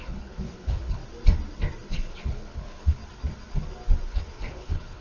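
Footsteps stomping on the floor of the apartment upstairs, heard through the ceiling as a run of dull, low, irregular thuds, several a second, with a few faint higher clicks.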